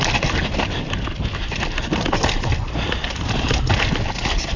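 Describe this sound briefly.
Downhill mountain bike ridden fast down a muddy forest trail: tyres rolling over dirt and roots with many sharp clicks and rattles from the bike, over a steady low rumble of wind on the camera.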